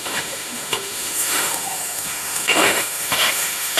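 Food sizzling in a large black wok while a metal spatula stirs it, scraping against the pan several times, the loudest scrape about two and a half seconds in.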